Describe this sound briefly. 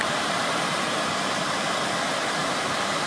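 Waterfall on the Split Rock River.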